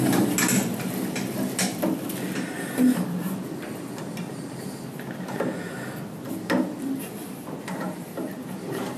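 Light, irregular clicks and taps of a dial indicator and its stand being handled and adjusted against a metal lathe.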